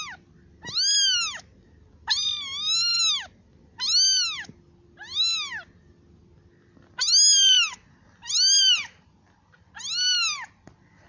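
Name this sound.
kitten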